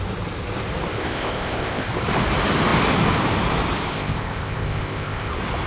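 Steady rush of wind and sea surf on an open beach, swelling briefly about two and a half seconds in.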